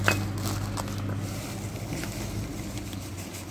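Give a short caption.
Plastic bag crinkling and rustling in many short, irregular crackles as it is handled and its grainy contents are poured into glass bowls.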